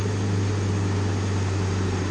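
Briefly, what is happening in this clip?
A boat's outboard motor running steadily under way, a low engine hum over a constant rushing noise.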